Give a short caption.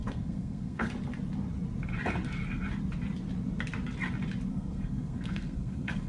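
Scattered light taps and rustles as a kitten bats at a wand toy's pom-pom and the wand moves across the upholstered bench.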